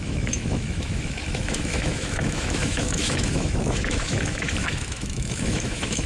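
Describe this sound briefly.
Banshee Spitfire mountain bike rolling down rocky slickrock singletrack: a steady low rumble of tyres on rock.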